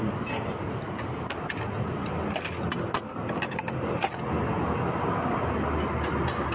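Steady street traffic noise, growing louder about four and a half seconds in, with scattered short sharp clicks and taps close by.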